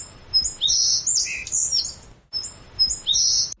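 Birdsong: high chirps and whistles, the same phrase starting over about two and a half seconds in, as a looped recording would.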